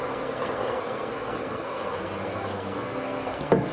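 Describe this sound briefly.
Water boiling in the base of a stainless steel steamer, a steady bubbling hiss.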